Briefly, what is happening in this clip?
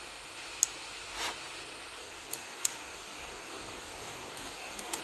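Computer mouse and keyboard clicks: about seven sharp, irregularly spaced clicks and two softer taps over a faint steady hiss.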